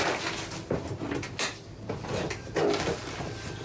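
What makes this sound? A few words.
plastic sack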